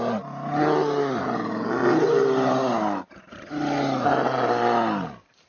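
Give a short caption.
A large animal roaring in a bout.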